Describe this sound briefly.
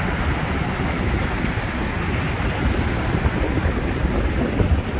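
Small wind-driven waves lapping and breaking on a sandy lake shore, with wind buffeting the microphone.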